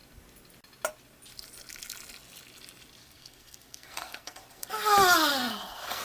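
Hot milk pouring from a saucepan into a metal mixing bowl, with a sharp clink about half a second in. Near the end a loud tone slides down in pitch for about a second over the sound of the pour.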